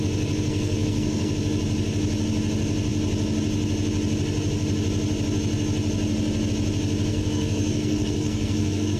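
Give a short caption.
Motorboat engine running steadily at a constant cruising speed, a loud even drone that does not change.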